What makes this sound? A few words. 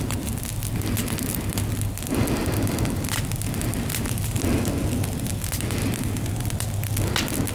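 crackling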